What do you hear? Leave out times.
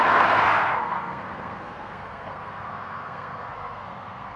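A tractor-trailer tanker truck driving past on gravel: engine and tyre noise build to a peak and fall away as it passes. This happens several times, and in one place the sound cuts in suddenly.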